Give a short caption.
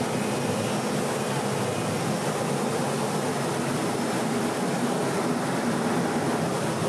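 Cockpit noise inside a T-45 Goshawk jet trainer in flight: its Rolls-Royce Adour turbofan and the rush of air over the canopy, loud and steady.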